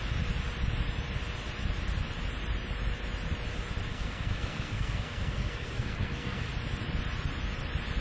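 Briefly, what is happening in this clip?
Steady low rumble of background noise with a faint steady hum.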